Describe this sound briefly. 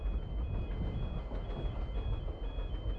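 Narrow-gauge steam train heard from an open carriage.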